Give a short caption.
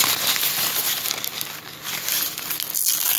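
Subway sandwich wrapper paper crumpled and torn by hand, in irregular bursts of crinkling and ripping with a few short pauses.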